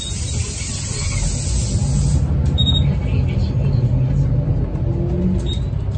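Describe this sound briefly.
City bus engine and road rumble heard from inside the cabin.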